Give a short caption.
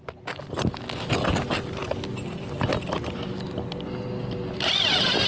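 Cordless drill driving screws through a steel roof anchor into the roof deck.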